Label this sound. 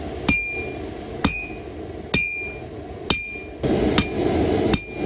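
hammer on anvil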